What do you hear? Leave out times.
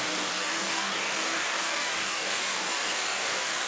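Supercharged, alcohol-burning modified 4x4 pulling truck engines.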